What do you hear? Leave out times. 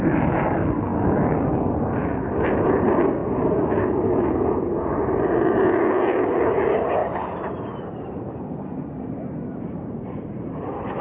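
Lockheed Martin F-35A fighter jet's engine roaring overhead with a crackling rumble.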